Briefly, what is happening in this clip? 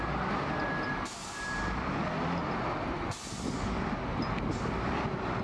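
Large wheel loader's diesel engine running steadily.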